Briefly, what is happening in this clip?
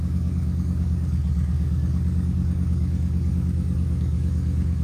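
2015 Yamaha Bolt R-Spec's air-cooled V-twin idling steadily.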